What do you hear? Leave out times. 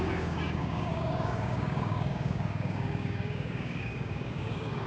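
A steady low engine drone runs throughout, with faint, indistinct voices over it.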